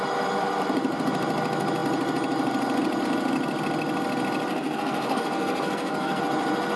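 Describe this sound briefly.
Metal lathe running steadily while the cutting tool turns down a bar of cast scrap metal from an old casting riser, with a constant mechanical whine from the machine's drive.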